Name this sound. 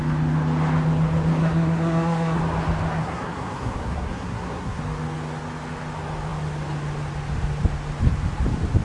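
wind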